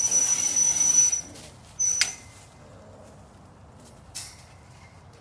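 Metal sliding lockout door in a cat enclosure scraping along its track with a high, steady screech, then a second short screech that ends in a sharp metal clank about two seconds in.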